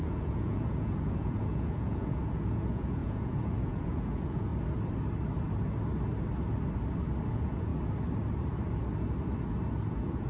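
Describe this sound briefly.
Steady cabin noise inside a Boeing 737-8 MAX airliner in flight on the approach to landing: an even, loud, low rumble of engines and airflow that holds level throughout.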